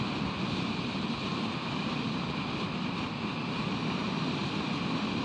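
Steady wind and ocean surf noise on an exposed nest-camera microphone, even throughout with no distinct events.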